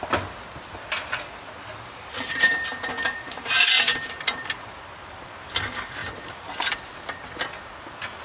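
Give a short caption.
Scattered knocks and metallic clinks as wooden packing pieces are fitted against adjustable steel props in a stone-wall window opening.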